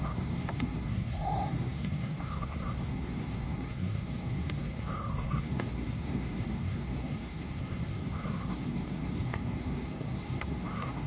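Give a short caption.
Steady, faint high-pitched insect chorus.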